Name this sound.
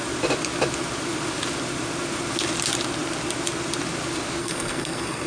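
room tone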